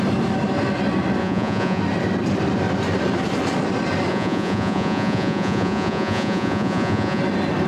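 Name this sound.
freight train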